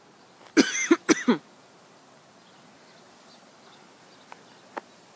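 A dog barking: three quick, loud barks about half a second in.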